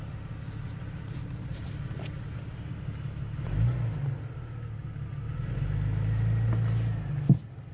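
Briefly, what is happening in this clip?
Jeep Cherokee XJ engine idling at crawling pace, swelling in several short throttle bursts as the Jeep climbs over and drops off a stack of old tyres.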